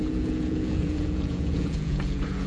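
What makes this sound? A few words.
car engine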